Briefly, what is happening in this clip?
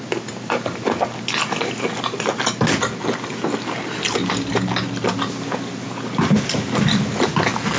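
Close-miked chewing of hibachi shrimp: wet mouth clicks and smacks.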